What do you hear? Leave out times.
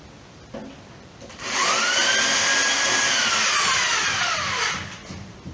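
Corded electric drill in melamine cabinet panel: the motor spins up sharply to a steady high whine.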